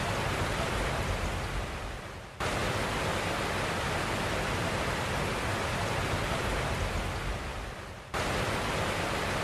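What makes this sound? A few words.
rain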